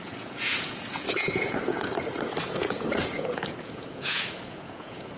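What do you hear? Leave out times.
Someone tasting soup from a spoon, with a few soft slurps and small mouth clicks and lip smacks in between.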